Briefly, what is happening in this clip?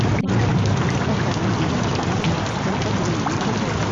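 Steady rain.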